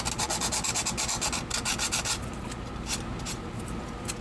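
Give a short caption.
Hand sanding of a small plastic model part.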